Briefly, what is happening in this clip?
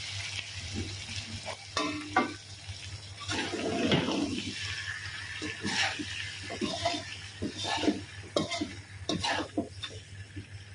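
Chicken, onions and chillies sizzling in a frying pan, the sizzle dying down after the heat has been turned off, while a spatula stirs the food with scattered scrapes and knocks against the pan.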